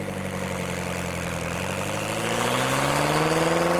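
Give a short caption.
Very loud straight-piped Lotus Esprit V8 Turbo, its 3.5-litre twin-turbo V8 under hard driving.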